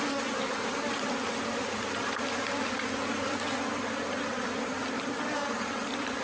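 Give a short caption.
Honey bees buzzing around their dug-out ground nest after its combs have been taken out: a steady hum at an even pitch.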